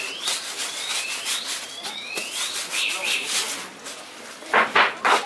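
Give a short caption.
Gloved hands rubbing and rolling dough ropes across a flour-dusted wooden board: a dry, rasping scrape in repeated back-and-forth strokes.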